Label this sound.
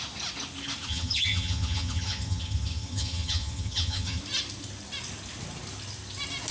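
budgerigar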